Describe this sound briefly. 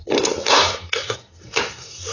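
Hard plastic clicking and clattering in irregular bursts as a screwdriver backs a small screw out of a plastic toy's battery cover and the cover is lifted off and pressed back on over the AA batteries.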